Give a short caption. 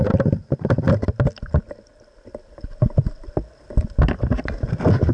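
Mountain stream heard through a camera held underwater: moving water with many knocks and clicks and a steady hum.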